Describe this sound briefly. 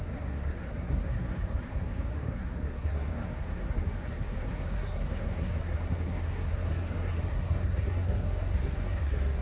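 Inside the cab of an old Ford pickup with a 6.9 IDI V8 diesel, driving on a snow-covered highway.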